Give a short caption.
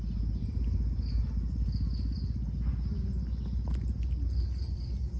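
Outdoor forest ambience: a steady low rumble throughout, with insects chirping faintly in short high-pitched pulses that come in small groups a few times.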